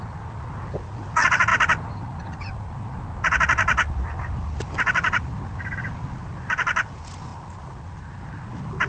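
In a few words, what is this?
bird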